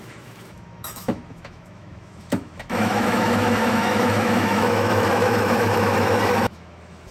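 The built-in burr grinder of a Breville espresso machine grinding coffee beans straight into the portafilter: a loud steady grinding that lasts nearly four seconds and cuts off suddenly. Before it come two sharp clicks.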